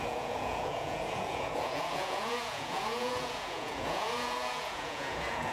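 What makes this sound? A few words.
chainsaw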